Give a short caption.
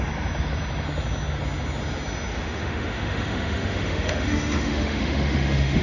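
Cessna Citation Latitude business jet taxiing.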